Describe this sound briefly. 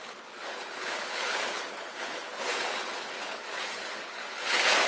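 Large plastic tarp rustling in repeated swells as it is swung over and draped across a horse, with a few louder sweeps.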